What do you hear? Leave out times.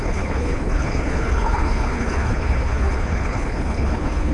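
City-street ambience: a steady low rumble of road and tram traffic.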